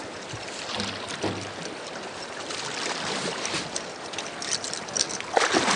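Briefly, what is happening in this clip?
River water rushing and lapping around a drift boat.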